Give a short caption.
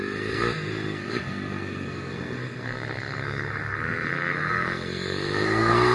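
160cc pit bike's single-cylinder four-stroke engine heard from onboard, revving up and down repeatedly as the rider accelerates and shifts. Its pitch rises and falls throughout.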